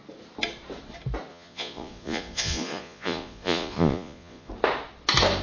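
Needle-nose pliers and a steel exhaust spring clicking and scraping against the spring hooks of a motorcycle exhaust header as the spring is stretched onto them: a string of short, sharp metallic clicks with pauses between.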